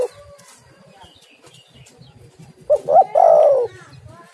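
Spotted dove cooing: the last note of one call fades just after the start, then a full call comes about three seconds in, two short notes followed by a longer note that falls away.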